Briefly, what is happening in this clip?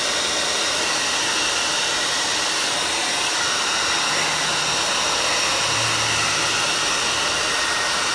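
Handheld hair dryer blowing steadily, a loud rushing of air with a faint high whine, heating leather to make it pliable.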